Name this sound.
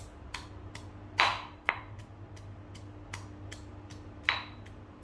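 mortar and pestle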